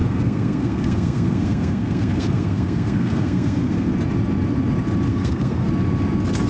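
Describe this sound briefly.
Steady cabin noise inside a Boeing 787-8 airliner on final approach.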